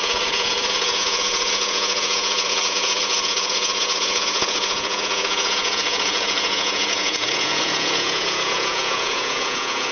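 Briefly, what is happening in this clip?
Electric hand mixer's motor running continuously at one speed, driving a homemade gear train and shafts. The result is a steady high-pitched mechanical whir with gear whine.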